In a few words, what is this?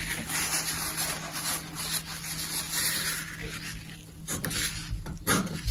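paintbrush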